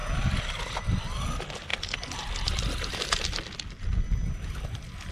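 Small RC buggy's brushed 380 electric motor whining steadily as it drives, with scattered clicks and rattles from the tyres and chassis over gravel.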